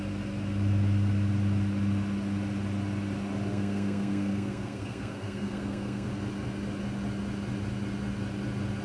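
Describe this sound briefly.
Daewoo DWD-FT1013 front-loading washing machine running in its service test mode.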